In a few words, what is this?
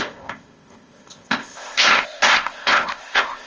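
kitchen tap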